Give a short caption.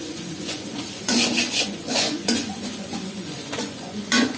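A spatula stirring and scraping in a pan of hot oil that sizzles with cumin seeds, salt and turmeric.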